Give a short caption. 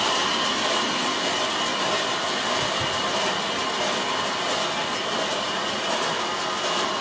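Large sawmill band saw running steadily, driven by an electric motor through a flat belt: a continuous mechanical whir with a steady high-pitched whine.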